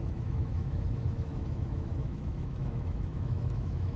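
1960s Austin Cambridge four-cylinder engine and road noise heard from inside the cabin while the car drives slowly: a steady low rumble.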